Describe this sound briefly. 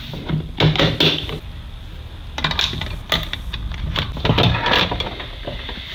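Kitchen handling sounds while making coffee in a French press.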